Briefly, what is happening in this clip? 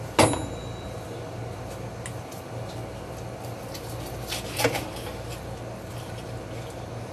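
Knife and fork cutting cooked pot roast in a skillet: light scraping and faint ticks.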